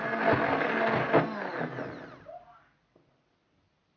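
Electric immersion (stick) blender running in semolina and orange batter. About two seconds in its motor is switched off and winds down, and it is silent by about two and a half seconds in.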